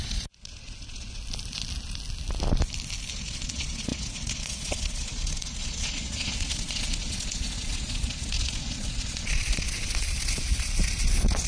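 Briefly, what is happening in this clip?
Chicken pieces sizzling in their own juices and oil on a flat stone slab heated over an open fire, with the odd sharp pop.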